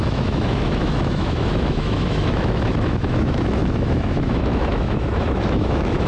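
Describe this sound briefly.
BMW R1200GS Adventure boxer-twin engine running under way with heavy wind noise on the microphone.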